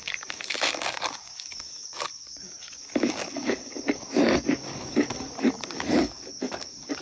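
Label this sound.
breathing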